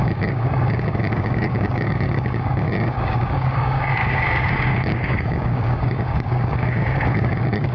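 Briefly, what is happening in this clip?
Loud, steady wind rush and rumble on the microphone of a camera carried on a road bike descending at speed.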